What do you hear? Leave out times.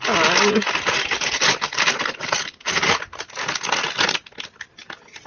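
Glossy plastic wrapper of a toy surprise ball crinkling and tearing as hands crumple and pull at it, in several bursts.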